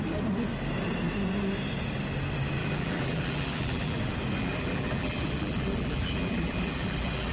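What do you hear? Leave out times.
Double-stack intermodal well cars rolling past close by, steel wheels on rail making a steady rumble and clatter that never lets up.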